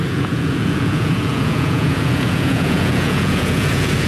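Ram pickup truck driving slowly past on a dirt track, its engine running steadily and growing slowly louder as it approaches.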